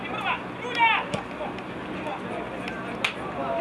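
Short shouted calls from players and coaches on a football pitch, the loudest about a second in, with a single sharp knock a little after three seconds.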